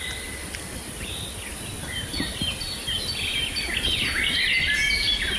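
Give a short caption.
A chorus of many birds chirping and calling over one another, with a high, steady insect buzz above them.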